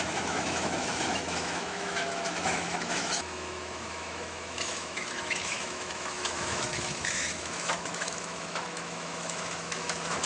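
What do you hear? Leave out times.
Bobcat 753 skid-steer loader's diesel engine running steadily while it pushes over and crushes a wooden shed.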